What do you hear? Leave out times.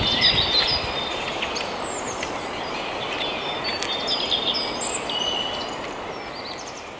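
Outdoor ambience of several small birds chirping and calling over a faint background hiss.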